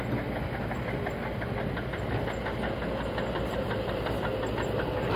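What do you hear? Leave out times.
Diesel engine of a Cat E120B hydraulic excavator running steadily under digging load, with metallic rattle and clank from the machine.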